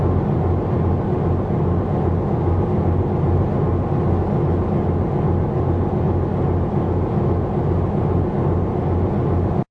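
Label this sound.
ship engine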